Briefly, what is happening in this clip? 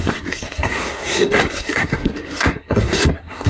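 Cardboard mailer being handled and torn open: irregular rustling and scraping of cardboard, with a series of short, sharp rips and taps.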